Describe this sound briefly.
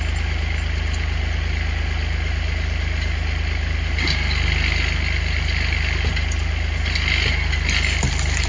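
Tractor engine running steadily near idle, driving a forestry cable winch that pulls out a windthrown log.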